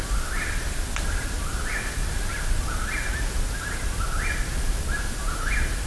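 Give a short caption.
Eastern whip-poor-will singing close by.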